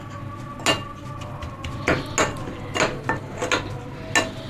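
Metal spoon clinking against a glass bowl while stirring a spice and yogurt paste: about half a dozen sharp, irregularly spaced clinks, the first about a second in.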